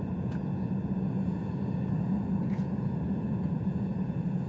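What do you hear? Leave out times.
Gas-fired metal-melting furnace running on one burner: a steady, loud rushing noise.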